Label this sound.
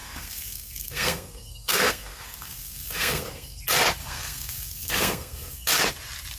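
impacts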